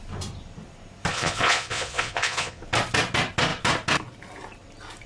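Plastic soup-mix packet crinkling and rustling as powdered asparagus cream soup is shaken out of it into a pot of broth. A quick run of about seven sharp taps, a little over a second long, comes about halfway through.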